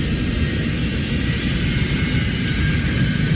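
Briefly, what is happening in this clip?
Jet airliner passing in flight.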